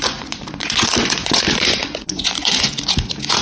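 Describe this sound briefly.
Plastic wrapper crinkling and tearing in irregular crackles as a 5 Surprise Mini Brands capsule ball is peeled open by hand.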